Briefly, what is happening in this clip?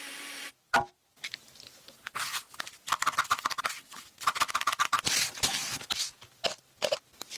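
A string of short, separate food-handling sounds with abrupt breaks between them: clicks, knocks and rustles.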